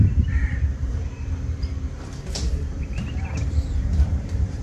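Birds calling faintly in the background over a low rumble, with one sharp click about halfway through.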